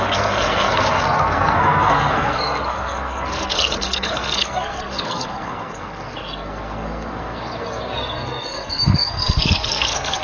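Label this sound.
watering can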